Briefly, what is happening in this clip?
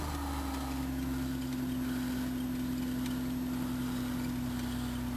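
2004 Ford Taurus's 3.0 L V6 cold-started in freezing weather. After some clicks and a steady high tone.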